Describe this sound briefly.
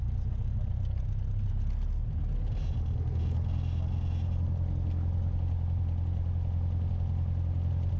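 Piper PA-28's piston engine and propeller running steadily at low power while taxiing, heard from inside the cabin as a loud, steady low drone.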